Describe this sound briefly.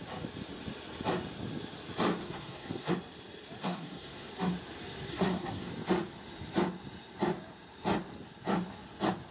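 BR Standard 2MT 2-6-0 steam locomotive starting away with its train.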